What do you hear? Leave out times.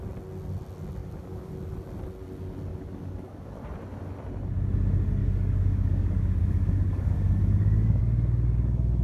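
Airboat engine and propeller running with a steady drone.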